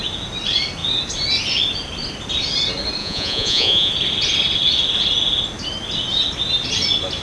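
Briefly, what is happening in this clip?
A roomful of caged European goldfinches singing and twittering, many birds overlapping.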